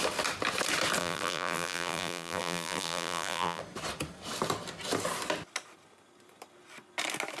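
Rapid light clicking and scraping of a plastic measuring cup scooping flour and tipping it into a glass bowl, stopping abruptly about five and a half seconds in; a few faint clicks follow near the end.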